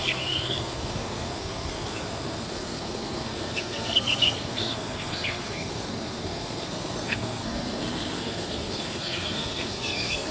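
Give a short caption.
Birds chirping here and there in short calls over a steady outdoor background hiss.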